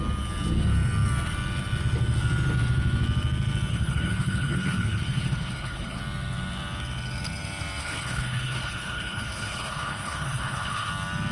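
Battery-powered lint remover (fabric shaver) running: its small motor gives a steady whirring hum as the blade head is pushed over a T-shirt. A rough rubbing is louder for a few seconds between about two and five and a half seconds in.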